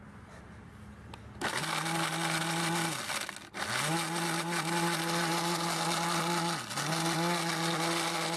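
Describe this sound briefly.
Oster countertop blender motor running at speed, smashing a jar full of paintballs, with the clatter of the balls being broken against the glass jar.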